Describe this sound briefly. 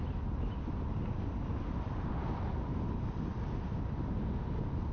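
Wind rushing over the microphone while riding a 3.2 kW CSC City Slicker electric motorbike.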